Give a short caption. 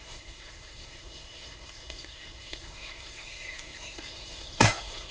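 Water pouring and trickling over a wooden undershot waterwheel as it turns, with occasional sharp wooden knocks.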